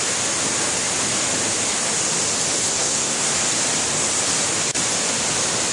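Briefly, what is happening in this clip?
A waterfall pouring down a rock face into a plunge pool: a steady rushing of falling water with a bright hiss.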